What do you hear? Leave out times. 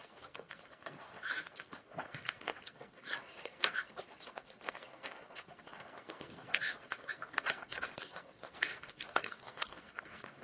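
Close-miked eating sounds: two people chewing mouthfuls of chow mein noodles, a steady run of wet mouth clicks and smacks, with the light scrape of forks on plates.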